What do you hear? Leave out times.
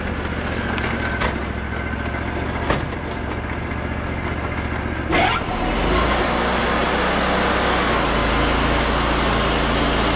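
Wood-Mizer LT40 sawmill.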